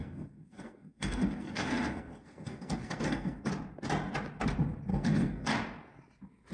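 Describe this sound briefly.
Irregular knocks, thuds and rattles as a plastic bucket lid and corrugated vacuum hoses are handled and set down.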